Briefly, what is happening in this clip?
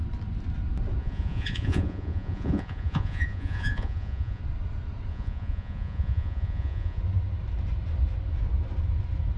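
Steady low rumble of a JR 285-series Sunrise Seto sleeper train running, heard from inside a private compartment.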